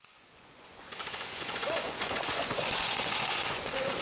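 Airsoft guns firing, a dense run of rapid cracks over a hiss of movement noise. The sound builds up about a second in after a brief gap, and there are faint shouts about two and four seconds in.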